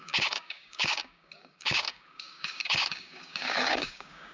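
Airsoft replica rifle firing single shots: four sharp cracks at roughly one-second intervals, followed near the end by a longer rustle of leaves and branches brushing past.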